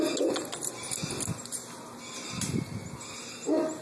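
A Tibetan yak grunting three times in short, low, hoot-like bursts, with a few sharp clicks in the first second.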